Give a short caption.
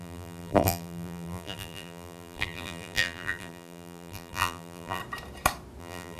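Clinks and taps of a metal spoon, glass canning jars and a metal canning lid and band being handled on a kitchen counter.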